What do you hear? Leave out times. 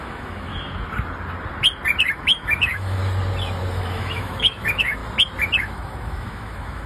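Red-whiskered bulbul singing.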